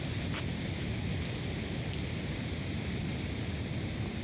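Steady rushing noise of the fast-flowing Fraser River through the canyon below, a loud unbroken roar of rapids with a deep rumble underneath.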